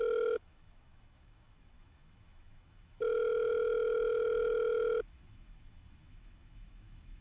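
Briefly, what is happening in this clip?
Telephone ringback tone as a call rings out waiting to be answered.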